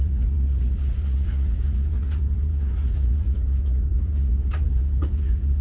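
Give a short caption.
Steady low rumble inside a Kintetsu Hinotori express train car, with a few faint clicks and knocks.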